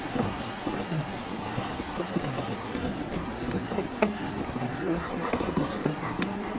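Wind rumbling on the microphone, with faint voices of people on the bridge and a few scattered light knocks.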